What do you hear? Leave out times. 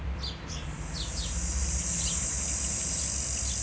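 Garden ambience: a steady high-pitched insect drone.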